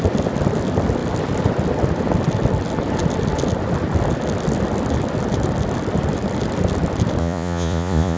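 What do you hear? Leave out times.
Steady rush of wind on the microphone mixed with tyre rumble from a bicycle rolling along a paved road, with light rattles.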